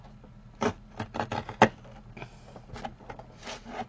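Fiskars guillotine paper trimmer blade forced down through a thick bundle of paper: a series of short scrapes, the loudest about two seconds in, then several weaker ones. The stack is thick enough that the blade cuts only part of it.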